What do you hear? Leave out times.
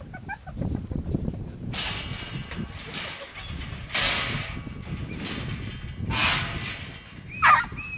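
A 10-month-old black-and-tan kelpie barking in short bursts while working sheep in steel pipe yards. Irregular knocks and noisy rustles run throughout.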